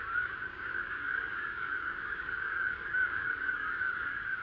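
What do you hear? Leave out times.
A large flock of geese flying overhead, honking continuously, many calls overlapping into a steady chorus.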